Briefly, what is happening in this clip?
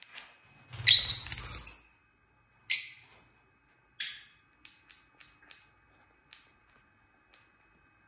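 Lovebirds chirping.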